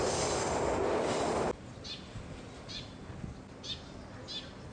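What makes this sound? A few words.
train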